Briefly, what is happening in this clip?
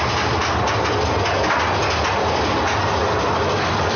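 Big Thunder Mountain Railroad's mine-train roller coaster running along its track, a steady, loud mechanical noise from the train.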